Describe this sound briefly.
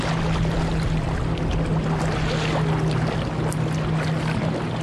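Water lapping and sloshing against a kayak's bow as it moves, with small splashes and drips from paddle strokes. A steady low hum runs underneath.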